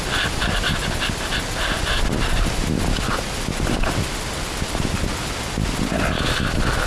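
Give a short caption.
Heavy panting breaths of a hiker on the move, over footfalls and the rubbing and knocking of a handheld camera being carried along the trail.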